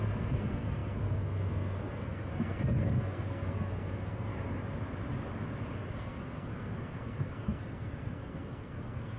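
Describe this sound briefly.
Steady low engine drone, like a motorboat running on the water, swelling and easing, with a few dull thumps against the kayak hull.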